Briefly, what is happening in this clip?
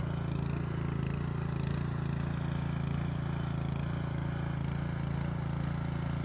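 Loncin 196 cc single-cylinder four-stroke tiller engine running steadily under load while its tines churn through soil.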